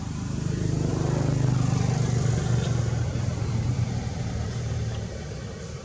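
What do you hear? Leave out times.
A motor vehicle passing by.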